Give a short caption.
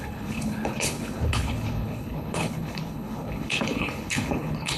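Close-up biting and chewing of saucy chicken adobo drumsticks: irregular sharp wet clicks and smacks of the mouth tearing meat from the bone.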